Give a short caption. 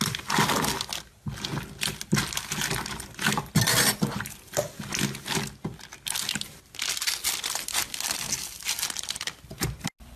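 Hands squeezing and tearing slime.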